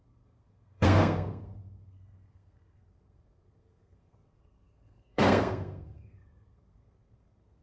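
Two loud, sudden bangs about four and a half seconds apart, each ringing out and fading over about a second and a half.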